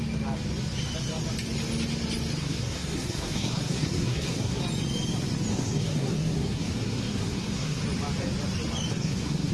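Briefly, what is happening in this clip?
Steady road-traffic rumble, motorcycles among it, with people talking over it at intervals.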